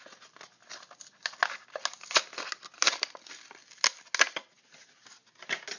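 Plastic blister pack on a Hot Wheels card being crinkled and torn open by hand: a quick run of sharp crackles and tearing, loudest in the middle, ending as the die-cast car comes free.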